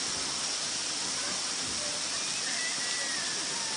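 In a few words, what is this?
ambience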